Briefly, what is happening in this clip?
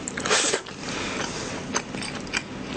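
Close-miked chewing and biting of battered fried shrimp in sweet-and-sour sauce, a steady run of wet crunching and mouth clicks. The glutinous-rice batter has gone less crisp than usual in the damp weather.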